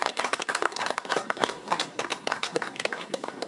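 A small crowd applauding, its separate handclaps thinning out and dying away near the end.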